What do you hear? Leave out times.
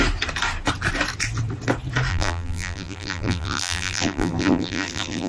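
Crisp iceberg lettuce snapping as it is bitten off, close to the microphone.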